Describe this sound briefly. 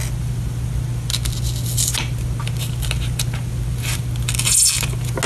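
Small handling sounds of insect pinning: scattered sharp metallic clicks of steel forceps and insect pins, and short rustles of the paper strips being pressed over the butterfly's wings on a spreading board.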